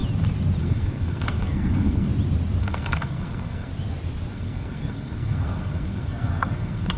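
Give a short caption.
Several small birds chirping and singing, with short phrases and a few quick buzzy trills, over a steady low rumble.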